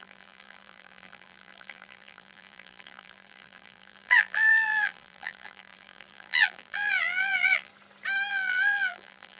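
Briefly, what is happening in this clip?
Coated turkey pieces deep-frying in a pot of oil with a faint, steady bubbling hiss.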